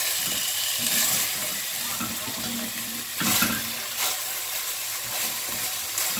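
Boniato (Cuban sweet potato) pieces sizzling in a pot as their sugar glaze caramelizes, with a silicone spatula scraping and turning them now and then.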